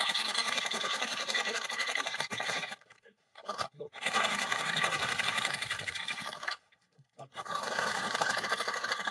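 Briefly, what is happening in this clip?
Jeweller's piercing saw cutting through a metal ring band, with fast back-and-forth rasping strokes in three long spells and short pauses between them.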